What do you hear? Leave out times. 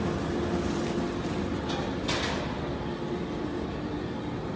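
Industrial waste shredder and discharge conveyor running with a steady mechanical drone.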